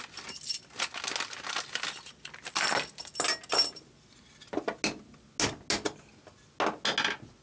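A plastic bag rustling as metal conduit cable connectors are taken out, then the connectors and their locknuts clinking against each other and being set down on a wooden workbench, with a few separate sharp clicks in the second half.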